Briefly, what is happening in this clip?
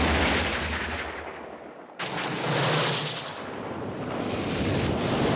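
Thunder.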